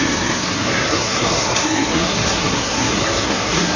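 Steady mechanical hum of parked coaches' engines and air-conditioning, with faint voices in the background.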